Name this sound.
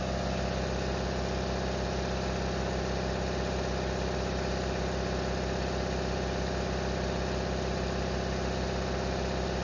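generator engine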